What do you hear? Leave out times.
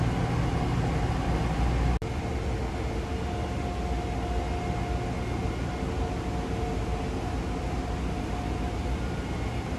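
Steady drone of a chemical tanker's engine-room machinery, heard inside the engine control room.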